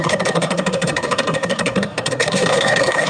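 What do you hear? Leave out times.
Wood lathe running with a turning gouge cutting a spinning wooden handline reel blank: a steady motor hum under a fast, dense scraping chatter of the tool on the wood, which breaks off briefly a few times as the tool lifts. The gouges are worn dull, by the turner's own account.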